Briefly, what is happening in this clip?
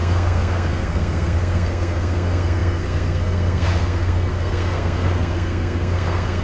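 Vaporetto water bus engine running steadily under way, a low even drone, with the rush of water along the hull.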